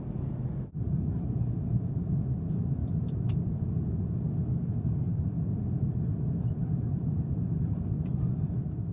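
Steady low roar of an Airbus A330's cabin in cruise flight: engine and airflow noise, with a brief dip about half a second in.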